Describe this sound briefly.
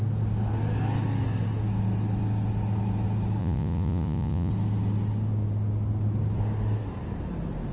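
Truck engines held at steady high revs as a Hummer H3 strains on a tow rope to pull a Toyota Tacoma stuck in deep sand, the Tacoma's wheels spinning and spraying sand.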